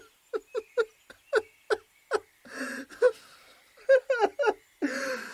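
A man crying: short whimpering sobs about two to three a second, then a cluster of shaky sobs, with ragged breaths in between.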